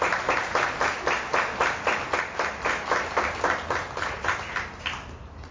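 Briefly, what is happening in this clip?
Audience applauding.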